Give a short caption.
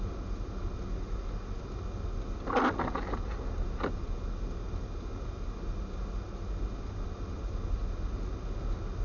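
Steady low rumble of a car driving on a snow-covered road, heard from a dashcam inside the cabin.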